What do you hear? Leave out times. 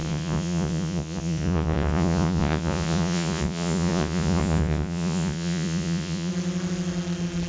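Quadcopter drone's electric motors and propellers buzzing steadily, heard through its own onboard camera, the pitch dipping and rising slightly as it manoeuvres.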